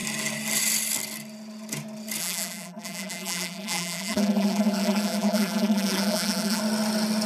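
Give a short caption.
Wood lathe running with a steady motor hum while a hooked hollowing tool scrapes inside a spinning wooden vessel.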